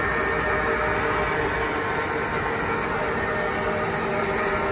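Hurco Hawk 40 CNC milling machine running its spindle warm-up cycle: a steady mechanical hum with a constant high-pitched whine.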